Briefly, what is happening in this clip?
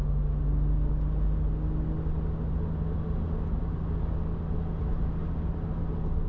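Porsche Boxster driving on the road.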